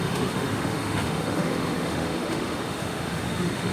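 Steady roadside street noise: traffic running past with indistinct voices of people talking.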